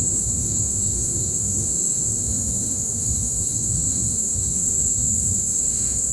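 Night insects chirring steadily in a high-pitched, unbroken chorus over a low, even rumble.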